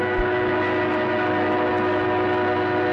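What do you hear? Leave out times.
Orchestral film score ending on one long held chord, with brass prominent.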